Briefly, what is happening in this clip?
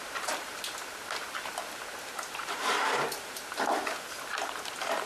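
Soft scattered clicks and crackles of a crusty multi-grain loaf being handled and cut with a knife on a wooden board.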